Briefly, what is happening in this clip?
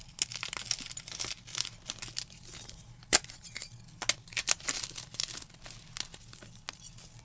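Blocks of gym chalk crushed and crumbled by hand.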